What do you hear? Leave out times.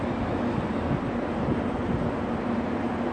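Steady background rumble with a constant low hum, with no train passing close by.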